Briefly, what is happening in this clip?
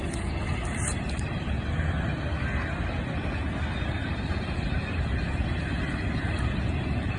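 Steady low outdoor rumble with a light hiss and no distinct events.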